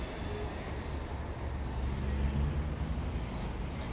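Steady low rumble of city street traffic, with no distinct event standing out.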